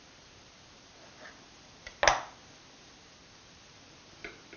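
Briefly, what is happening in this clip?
Knife tapping against a cutting board while slicing black olives.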